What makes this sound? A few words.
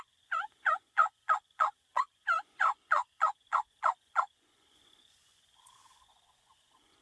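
turkey call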